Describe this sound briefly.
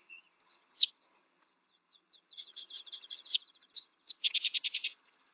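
Sedge wren singing.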